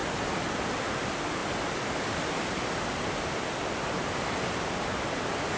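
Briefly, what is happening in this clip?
Heavy ocean surf breaking and washing over shoreline rocks: a steady, dense rush of white water with no single wave standing out.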